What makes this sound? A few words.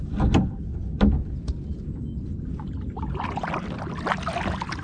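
kayak paddle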